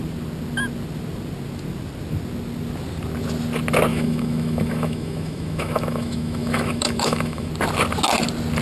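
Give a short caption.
Fledgling American robin close to the microphone: a couple of faint short chirps.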